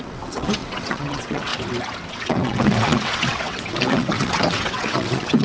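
Water splashing and sloshing as a musky is handled in the boat's holding tank, with scattered sharp knocks; a steadier rush of noise comes in about halfway through.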